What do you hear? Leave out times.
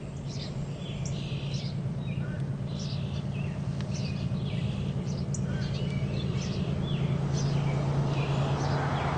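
Songbirds singing short repeated chirping phrases over a low steady hum that grows gradually louder.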